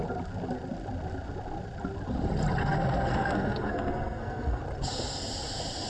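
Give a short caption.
A scuba diver breathing through a regulator underwater.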